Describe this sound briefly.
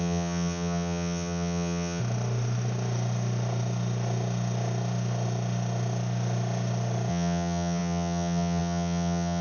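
Electric bench buffer running steadily with a low, even motor hum as a motorcycle brake caliper piston is held against its cloth buffing wheel with aluminium polish.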